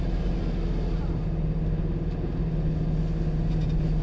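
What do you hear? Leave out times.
Engine and road noise heard inside a moving vehicle's cab: a steady low rumble.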